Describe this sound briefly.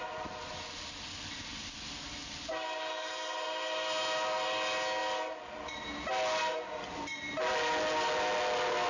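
Multi-chime air horn on the CSX GE C40-9W locomotive leading a freight train, sounding the grade-crossing signal.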